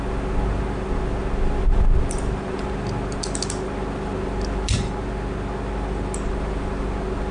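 Scattered clicks of a computer mouse and keyboard as pen-tool anchor points are placed: a quick cluster in the middle and a sharper single click about four and a half seconds in. A low bump comes about one and a half seconds in, over a steady low hum.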